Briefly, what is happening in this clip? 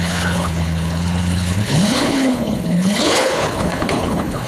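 Lamborghini Aventador's V12 with an IPE exhaust idling steadily.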